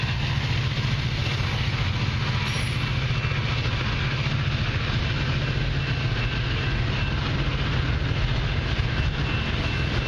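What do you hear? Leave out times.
Long mixed freight train of autoracks, covered hoppers and boxcars passing at speed: a steady rumble with the clatter of the cars' wheels over the rail joints.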